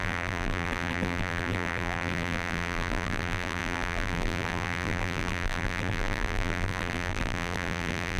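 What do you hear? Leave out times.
Loud, steady rush of wind on the onboard camera microphone of a Flyzone Calypso RC plane flying in winds of up to about 30 mph, with a steady low hum underneath.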